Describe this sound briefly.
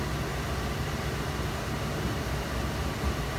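Metal spatula stirring sambal paste in a steel wok, with a few sharp clinks and scrapes of metal on metal, several early and a couple more later, over a steady low rumble.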